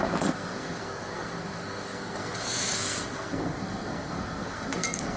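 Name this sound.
snack packaging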